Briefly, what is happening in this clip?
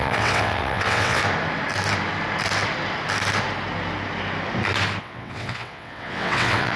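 Electric arc welding of steel gate scrollwork.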